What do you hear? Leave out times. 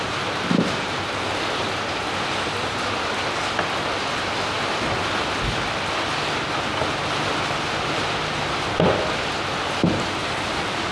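Steady hiss of rain on the workshop roof.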